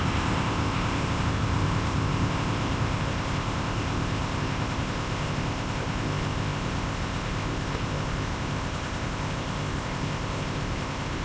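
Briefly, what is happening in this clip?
Helicopter in flight: a loud, unchanging drone of engine and rotor noise with a strong steady low hum.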